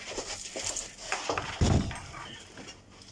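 Rummaging and handling noises: rustling, light clicks and knocks as a computer power supply with its bundle of cables is fetched and carried back to the bench, with one sharp, loud thump about one and a half seconds in.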